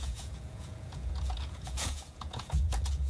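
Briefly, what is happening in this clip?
Computer keyboard typing: a run of irregular keystroke clicks as a short phrase is typed, over a low rumble.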